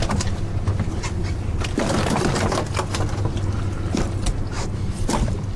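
Steady low rumble of a boat's outboard engine idling, with a few sharp knocks and slaps as black sea bass are handled at a plastic cooler on the deck.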